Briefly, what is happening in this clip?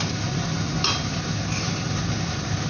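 Metal spatula stirring and turning cooked rice in a large metal pan, scraping through the rice with a few clicks against the pan.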